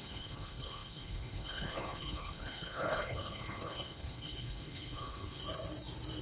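Crickets chirring steadily in the background, a faint continuous high-pitched pulsing trill.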